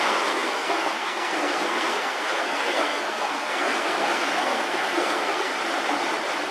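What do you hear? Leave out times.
Steady rushing noise with no separate calls, knocks or voices.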